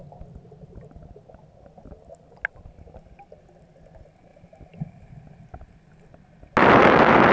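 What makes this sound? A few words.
wind noise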